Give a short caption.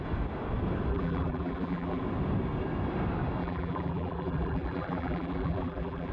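A diesel locomotive on a freight train passing close by at speed.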